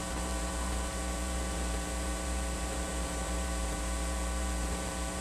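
Steady electrical mains hum with hiss: a constant low drone with many fixed tones above it, unchanging throughout.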